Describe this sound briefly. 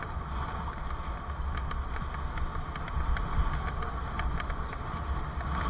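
Steady wind and road rumble from a bicycle riding along a city street, picked up by a helmet-mounted camera, with small irregular clicks and rattles throughout.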